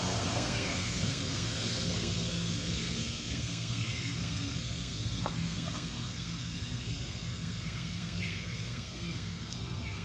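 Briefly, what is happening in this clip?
Outdoor ambience.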